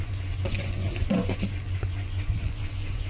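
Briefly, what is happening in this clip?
A few light knocks and clicks of objects being handled.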